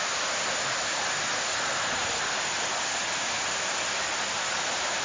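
Heavy storm rain pouring down, a loud, steady wash of noise with no break.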